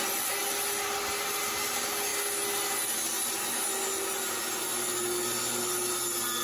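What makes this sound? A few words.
circular saw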